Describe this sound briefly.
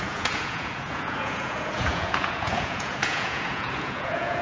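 Ice hockey play in a rink: steady arena noise and skates on the ice, with a few sharp clacks of stick on puck and players' voices.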